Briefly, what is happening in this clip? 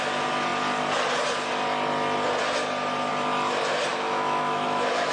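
Vertical form-fill-seal bagging machine with multihead weigher running.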